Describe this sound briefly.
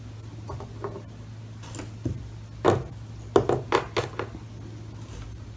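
Small miniature figures being picked up and set down on a tabletop gaming mat.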